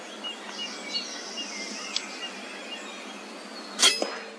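Small songbird chirping in a quick series of short notes over outdoor background noise, then about four seconds in a single sharp crack of an air rifle being fired at a grey squirrel, the loudest sound, with a brief ring after it.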